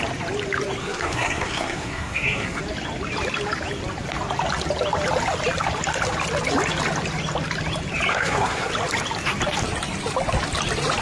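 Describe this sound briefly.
Floodwater flowing against a concrete wall and pillar: a steady rush dotted with many small, irregular splashes.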